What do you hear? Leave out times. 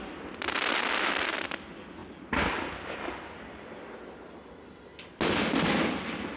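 Fireworks display: aerial shells bursting with sharp booms that ring off, four in all.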